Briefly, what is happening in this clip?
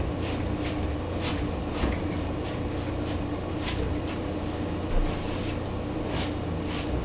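Steady mechanical hum with a hiss.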